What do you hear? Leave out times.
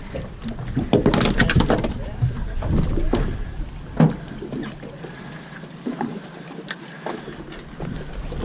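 Sounds aboard a small fishing boat at sea: a wash of water and wind with a deep rumble.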